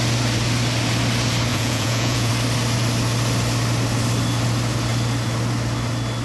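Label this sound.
road milling machine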